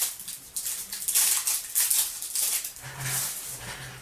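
Foil wrapper of a hockey card pack crinkling and tearing as it is opened, in several short bursts of rustling, with the cards inside being handled.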